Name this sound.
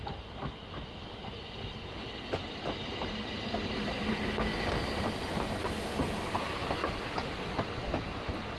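train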